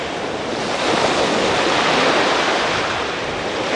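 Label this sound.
waves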